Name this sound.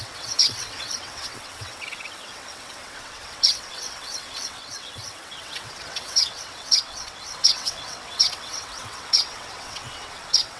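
silverbill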